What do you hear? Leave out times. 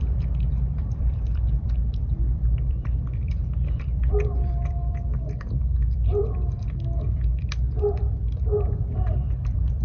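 A cat eating wet food from a plate, with wet chewing and small clicks of its mouth.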